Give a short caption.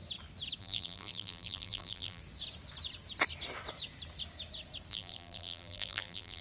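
Chickens clucking over a constant fast, high-pitched chirping.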